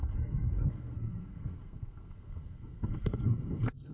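Wind rumbling and buffeting on the microphone, with a few light knocks.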